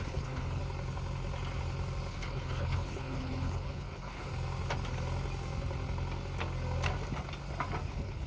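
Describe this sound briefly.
JCB 3DX backhoe loader's diesel engine running and working under load as the backhoe digs, its hum rising and easing with the hydraulics. Scattered sharp clanks and knocks come from the bucket and arm striking soil and metal.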